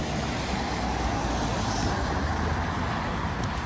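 Street traffic on a rain-wet road: passing cars give a steady wash of tyre noise on wet pavement over a low engine rumble.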